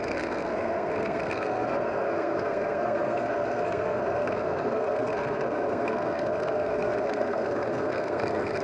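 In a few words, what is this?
vehicle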